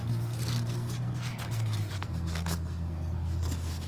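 Paper pamphlet rustling and ticking as it is handled and opened, over a low steady drone that drops in pitch a little after two seconds in.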